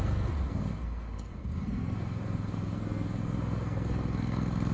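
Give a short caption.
Argocat Avenger 8x8 ATV's engine running and revving under load as it crawls over rough ground.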